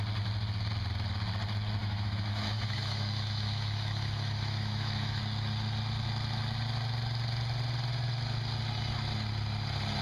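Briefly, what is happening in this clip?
Tractor engine running steadily at high revs while pulling a weight sled: a loud, even, low drone with little change in pitch.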